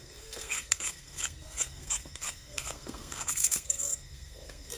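Light metallic clicks and clinks from a motorcycle racing carburetor being handled and taken apart, with a quicker jangle of metal parts about three and a half seconds in.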